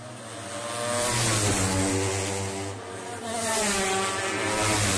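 Racing motorcycle engines at high revs, growing louder as the bikes approach, with the engine note rising and falling; the sound eases about three seconds in, then swells again.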